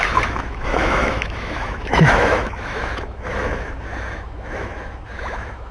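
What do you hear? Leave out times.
Shallow pond water sloshing and swishing around the legs of a person wading through it, one swish per stride.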